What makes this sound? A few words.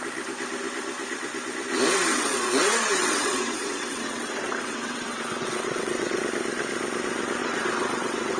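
motorcycle engine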